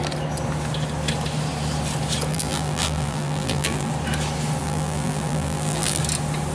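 A socket ratchet clicking in short runs as it turns a brake caliper bolt, over a steady low hum.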